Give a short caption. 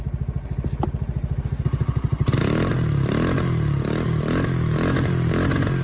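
Small Polaris side-by-side buggy's engine revving up and dropping back over and over as its wheels spin in loose sand, sending sand spraying.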